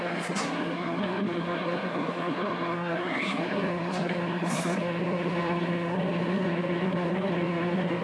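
Microwave oven running, heating food, with a steady electrical hum. A few short taps and rustles come near the start, about half a second in and about four and a half seconds in.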